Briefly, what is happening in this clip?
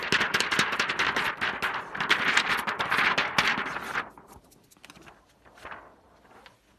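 Printed DTF transfer film being flexed and shaken in a plastic tub to spread and knock off its adhesive powder.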